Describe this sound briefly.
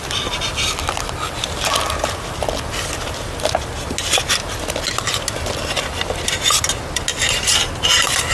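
Water boiling in a camp pot over a fire.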